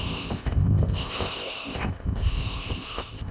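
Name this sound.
fishing reel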